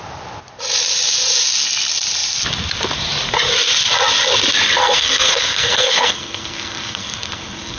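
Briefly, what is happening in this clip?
Diced onions sizzling in a cast-iron Dutch oven over hot coals, stirred with a utensil that scrapes against the pot.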